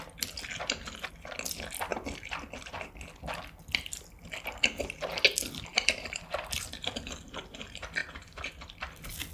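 Close-miked slurping of saucy stir-fried instant noodles, then wet, sticky chewing: a dense run of small clicks and smacks from the mouth.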